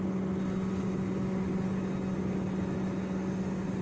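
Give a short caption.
Hyster reach stacker's diesel engine running steadily with a constant low hum.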